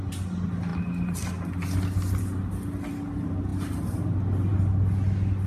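Steady low background hum, with a few light clicks and taps scattered through.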